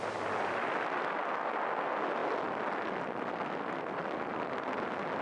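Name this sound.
wind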